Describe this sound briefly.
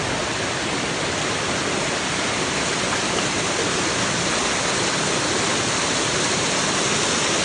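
Rushing water of a waterfall and rocky stream in a gorge: a steady, even rush that grows a little louder and brighter past the midpoint.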